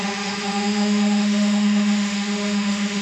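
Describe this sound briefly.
Handheld electric sanders running steadily as they are pressed against a ceiling: a constant motor hum over the hiss of sandpaper rubbing the surface.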